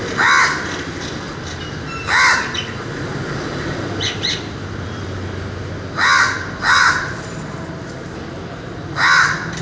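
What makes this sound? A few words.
crow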